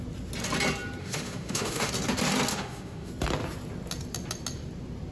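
Knocks and clattering clicks of hard plastic bakery trays being taken from a stack and handled. Three louder knocks are followed by a quick run of light ticks about three and a half to four and a half seconds in.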